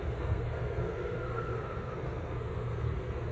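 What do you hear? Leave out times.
New York City subway car in motion, heard from inside the car: a steady rumble of wheels and running gear on the track, with a faint wavering whine above it.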